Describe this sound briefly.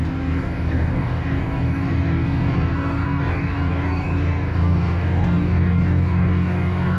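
Dennis E40D double-decker bus's diesel engine heard from the upper deck, a loud steady drone under way with road noise.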